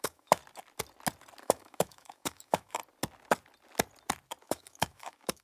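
Quick, irregular knocking taps of two hand puppets hopping on a wooden ledge, about five a second, like footsteps.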